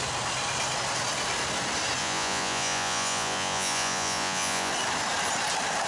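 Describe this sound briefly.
A freight train passing at speed.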